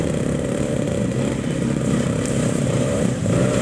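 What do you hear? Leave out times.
Vintage two-stroke off-road motorcycle engines being throttled up and down as the bikes labour slowly through deep mud.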